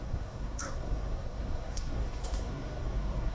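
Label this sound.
computer mouse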